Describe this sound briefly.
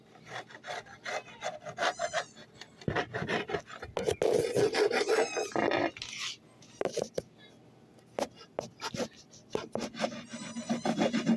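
Handling noise on a phone's microphone as it is moved and covered: scattered sharp knocks and irregular scraping and rustling, ending in a fast run of rubbing strokes.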